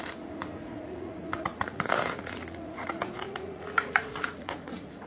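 Pages of a picture book handled and turned, with a run of irregular taps and clicks and a brief papery rustle about two seconds in; the sharpest clicks come about four seconds in.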